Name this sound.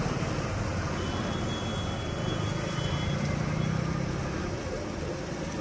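traffic noise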